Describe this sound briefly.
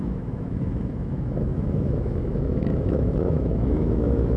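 Motorcycle engine running under way in city traffic, its note rising and falling a few times as the rider works the throttle.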